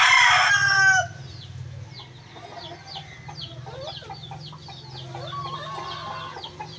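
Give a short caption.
Roosters crowing and chickens clucking.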